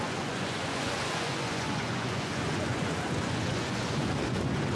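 Steady rushing noise of boats cruising on a lake, motors and wake water blended together, with wind on the microphone. The low rumble grows louder about four seconds in.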